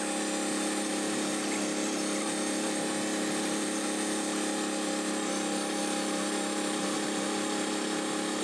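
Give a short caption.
Farm tractor's engine running at a steady speed, heard from inside the cab while it pulls a hay rake.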